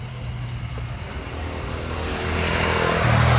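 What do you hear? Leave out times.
Motor vehicle passing by.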